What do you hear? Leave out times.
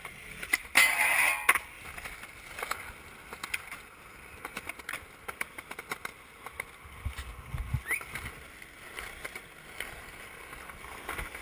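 Skateboard wheels rolling on concrete with many sharp clacks and knocks from the board, and a grind along a concrete edge.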